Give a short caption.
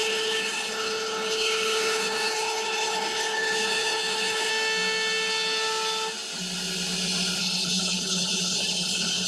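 CNC router spindle running and cutting into a wooden panel: a steady whine over the hiss of the bit chewing wood.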